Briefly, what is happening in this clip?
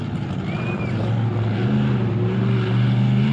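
The Raminator monster truck's engine revving hard as the truck drives onto and over a row of cars.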